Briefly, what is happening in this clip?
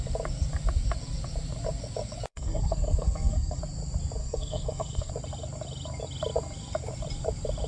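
Frogs and insects calling in a rapid, ticking chorus over a steady high insect drone, with low wind rumble on the microphone.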